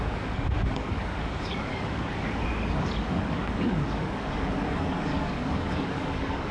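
Outdoor ambience: a steady low rumble of wind on the microphone, with a few faint, short, high bird chirps and a single knock about half a second in.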